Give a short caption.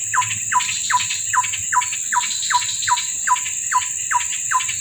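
Steady high-pitched insect drone.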